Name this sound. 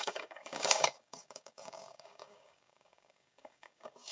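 paper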